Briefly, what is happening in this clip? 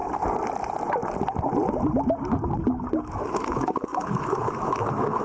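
Underwater sound on a coral reef picked up by a submerged camera: a steady, muffled water noise with scattered sharp clicks throughout.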